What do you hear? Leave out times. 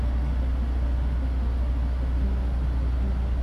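Fire engines running at the scene, a steady low rumble with no change in pitch.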